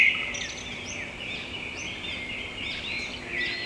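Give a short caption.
Birds chirping.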